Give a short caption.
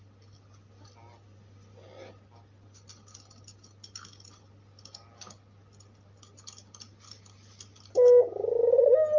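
White (albino) Barbary dove cooing.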